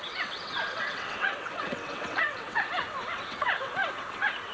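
Wolf pups whining and squealing: many short, rising-and-falling cries, several a second and overlapping.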